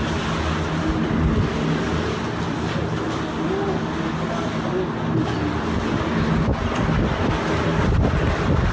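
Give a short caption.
Steady rushing noise with a low hum under it, with faint distant voices.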